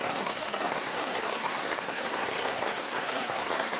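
Steady rushing water noise with faint scattered ticks through it.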